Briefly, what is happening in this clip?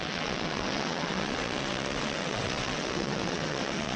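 Small ocean waves breaking and washing up a sandy beach.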